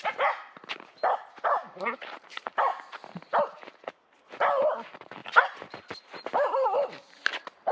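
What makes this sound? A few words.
dog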